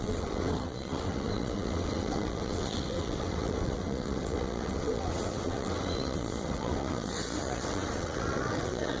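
R68 subway car running through a tunnel: a steady rumble of wheels on the rails with a low hum underneath.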